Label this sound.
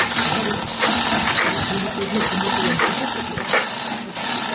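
rigging work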